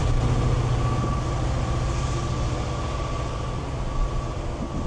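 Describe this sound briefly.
A train passing by.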